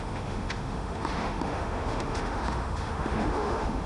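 Handball rally: a few sharp slaps as the rubber ball is struck by hand and smacks off the concrete wall and court, the loudest about one and a half seconds in.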